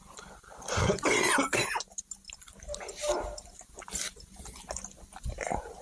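A person coughing: one loud cough burst about half a second in, followed by a few fainter short sounds.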